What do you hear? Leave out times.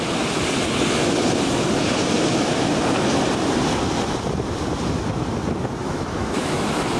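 Breaking ocean surf washing steadily, with wind blowing across the microphone.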